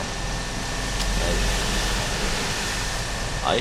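Steady airflow hiss, a little louder in the middle, with one faint click about a second in.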